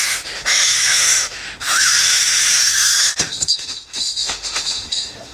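A person hissing like a frightened cat: four loud hisses in quick succession, then softer scuffling and clicks.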